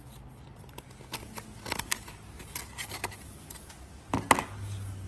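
Scattered light clicks and knocks of hands handling a plastic intake manifold and a sanding block on a cardboard-covered bench, the loudest knock about three-quarters of the way through. A low steady hum sits under it at the start and again near the end.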